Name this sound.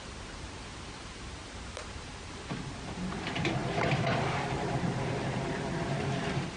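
curtain motor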